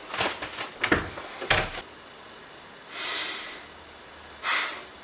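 Handling noise of a camera being set in place: several knocks and rustles in the first two seconds. Then two soft breaths through the nose, a second and a half apart.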